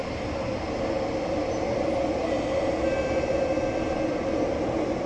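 Interior of an SMRT CT251 metro train running along the track: a steady rumble of wheels and car body that slowly grows louder, with a faint thin whine from about halfway through.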